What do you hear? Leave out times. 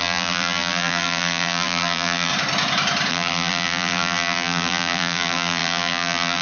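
Harley-Davidson Dyna Street Bob V-twin engine idling steadily through aftermarket exhaust pipes.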